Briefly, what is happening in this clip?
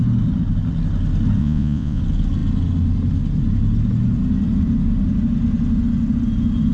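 Rock crawler's engine running at low revs while crawling over a rocky trail, a deep steady rumble that rises and falls slightly in pitch.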